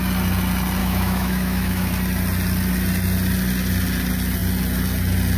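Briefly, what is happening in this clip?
Small gas engine of a pressure washer running steadily, with a low hum under a constant wash of noise.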